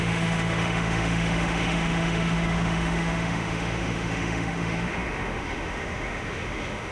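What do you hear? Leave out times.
A motor vehicle passing.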